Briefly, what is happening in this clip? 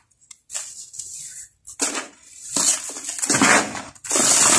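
Dry sand-cement dirt crumbled and rubbed between bare hands, a gritty crunching with a sandy hiss that comes in repeated bursts.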